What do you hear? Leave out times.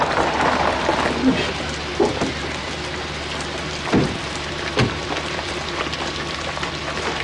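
A car pulls up over a steady hiss.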